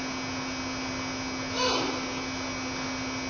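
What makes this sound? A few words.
electrical hum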